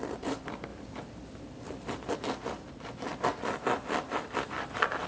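Kitchen knife sawing back and forth through the crisp crust of a Vietnamese baguette, with quick rasping strokes about four or five a second that grow louder from about two seconds in.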